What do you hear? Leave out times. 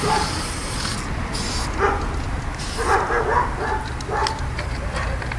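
An animal's short calls, repeated in clusters, over a steady low rumble.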